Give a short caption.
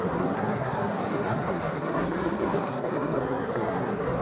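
Narrow-gauge steam train running, heard as a steady, loud rumble of the train and its cars.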